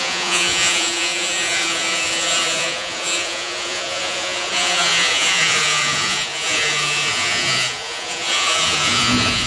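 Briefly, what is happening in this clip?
Handheld angle grinder cutting into a metal floor trim strip inside a school bus. The motor's pitch wavers as the disc bites, with a few short breaks.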